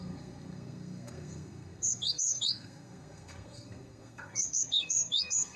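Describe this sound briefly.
Cinereous tit (gelatik batu) singing.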